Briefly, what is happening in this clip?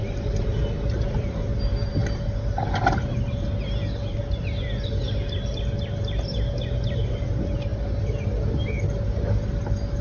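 Small birds chirping on and off over a steady low rumble.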